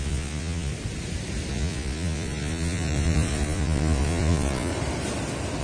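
Large storm surf and seawater washing across the ground, a steady loud rushing, mixed with wind blowing on the microphone.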